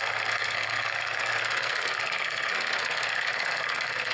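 Scratch-built model vertical steam engine running steadily, giving a rapid, even beat of chuffs.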